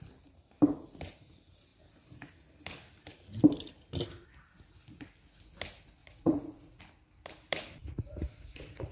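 Scattered light knocks and clicks of kitchen utensils being handled on a silicone mat, about a dozen at uneven intervals, some with a short low ring.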